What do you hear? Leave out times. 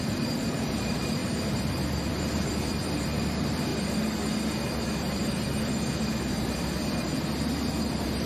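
Walk-behind concrete floor grinder and its dust-extraction vacuum running steadily, grinding an old peeling epoxy coating off a garage slab: a steady high whine over grinding noise.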